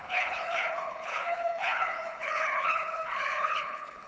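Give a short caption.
Rabbit-hunting hounds baying on a rabbit's trail: several dogs giving tongue, their drawn-out cries overlapping without a break.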